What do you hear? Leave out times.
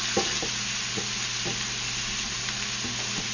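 Chopped vegetables sizzling in hot oil in a large aluminium stockpot while a wooden spatula stirs them, knocking and scraping now and then.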